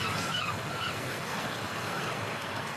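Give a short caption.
Soundtrack fading out.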